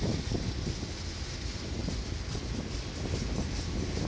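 Freight train cars (tank cars and covered hoppers) rolling past close by: a steady low rumble of steel wheels on rail, with irregular clacks over the rail joints.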